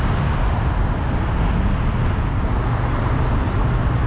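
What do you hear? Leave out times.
A car driving along a road: steady engine, tyre and wind noise.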